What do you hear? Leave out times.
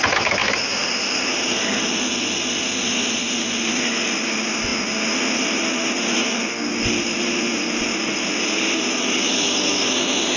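Homemade glass rocket engine burning R600 gas and pure oxygen, giving a steady hiss.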